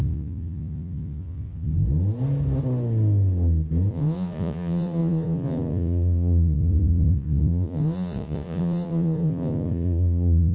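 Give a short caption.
Daihatsu Ayla 1.2's four-cylinder engine being revved through an aftermarket double muffler exhaust, in a run of quick throttle blips, each rising sharply and falling back more slowly.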